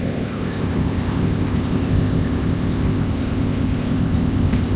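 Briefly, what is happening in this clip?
Background noise of a large warehouse store.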